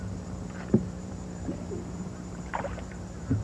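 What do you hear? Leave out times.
Scattered light knocks and clicks from a bass boat and fishing tackle as an angler sets the hook on a biting bass, with a few low thumps around the hook set, over a steady low hum.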